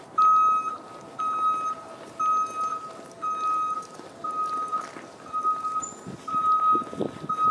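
Vehicle back-up alarm beeping as it reverses: one steady, high-pitched beep about once a second, each about half a second long.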